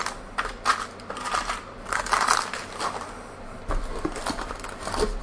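Foil booster-pack wrapper crinkling and crackling in the hands, in irregular bursts.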